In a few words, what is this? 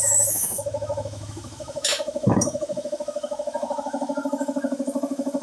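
loudspeaker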